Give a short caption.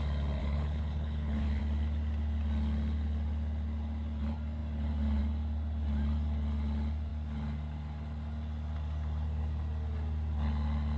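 Komatsu D20A crawler bulldozer's diesel engine running steadily under load as it pushes dirt with its blade, with occasional knocks.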